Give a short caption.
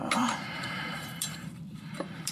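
Half-inch drive socket ratchet working a rusted, stubborn shock absorber nut.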